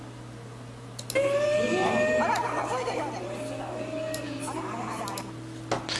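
A woman's voice, faint and unhappy, heard in the played tsunami footage from about one and a half seconds in until near the end, over a steady low electrical hum.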